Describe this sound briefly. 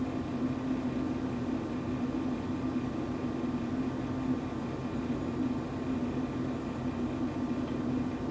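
Steady low hum with a faint hiss, room tone from an air conditioner or similar machine; the thick silicone rubber being poured into the glass jar makes no distinct sound.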